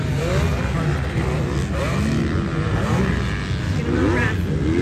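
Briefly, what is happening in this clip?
Motocross dirt bikes racing on the track, engines revving up and down as they go through the gears.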